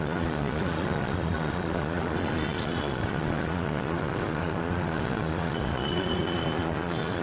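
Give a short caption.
Steady outdoor engine noise of distant taxiing jet aircraft: a low rumble with a faint, high, steady whine running through it.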